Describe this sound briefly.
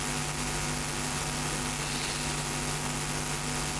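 Steady electrical mains hum with hiss from the microphone and sound system, at an even level.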